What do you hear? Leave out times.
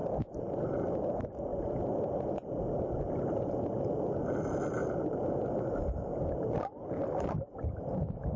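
Muffled rush of river water picked up by a camera held underwater, a steady dense noise with a few knocks and gurgles from handling.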